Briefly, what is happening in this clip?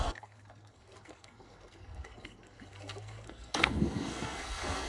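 Wind rumbling on the microphone at the water's edge.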